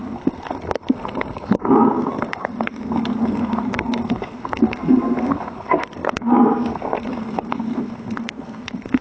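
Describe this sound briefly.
Underwater recording of a diver's breathing.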